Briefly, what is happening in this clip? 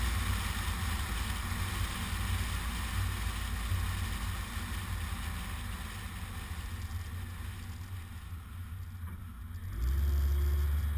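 Mazda MX-5's four-cylinder engine pulling the car along at a steady speed, heard together with wind and road rumble on a microphone mounted outside on the hood.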